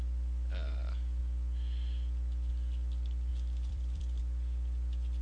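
Steady electrical mains hum from the recording chain, with faint computer keyboard clicks as a word is typed. A short vocal sound comes about half a second in.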